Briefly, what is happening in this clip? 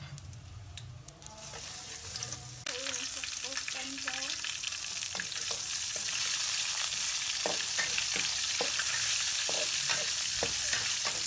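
Stir-fry sizzling in a metal wok: garlic frying in oil.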